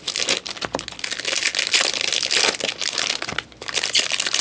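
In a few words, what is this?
card pack wrapper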